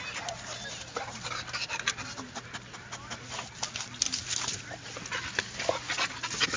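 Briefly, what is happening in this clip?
Puppy panting and sniffing in short, irregular puffs, its head pushed down into a gap between rocks.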